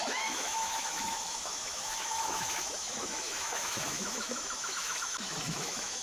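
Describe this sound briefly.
Designed alien-jungle ambience: water splashing and trickling, layered with chirping and whistling animal calls and a steady high-pitched whine.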